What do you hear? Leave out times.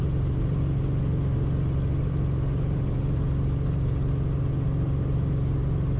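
Helicopter in flight heard from inside the cabin: a loud, steady drone of rotor and engine with a strong low hum.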